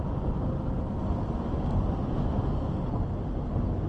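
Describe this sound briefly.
A car driving along an asphalt road: a steady low rumble of tyre and engine noise.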